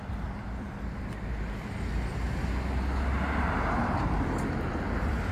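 A car driving past, its noise swelling to a peak about four seconds in and then easing off, over a steady low rumble of street traffic.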